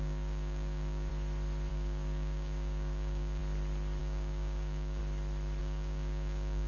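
Steady electrical mains hum: a low, unchanging buzz with a ladder of higher overtones.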